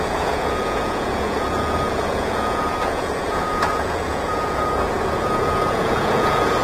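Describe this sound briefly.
Heavy diesel machinery running steadily at a work site.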